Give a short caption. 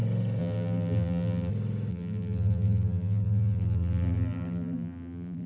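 Engine running with a steady, strong low note whose pitch rises and falls several times as the power changes.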